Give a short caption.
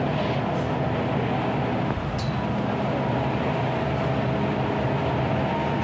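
MTR M-Train electric multiple unit running along the line: a steady rumble of wheels and running gear.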